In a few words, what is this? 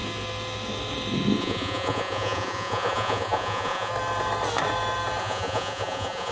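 gearbox motor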